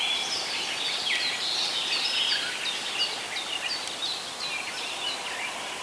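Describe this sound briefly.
Several songbirds singing at once, phrase after phrase overlapping without a break, over a steady soft hiss of running river water.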